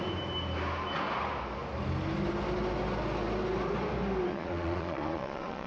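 Gas-powered forklift engine running, its pitch rising and falling as it manoeuvres and lifts a load. A reversing alarm beeps intermittently through the first second, with a knock about a second in.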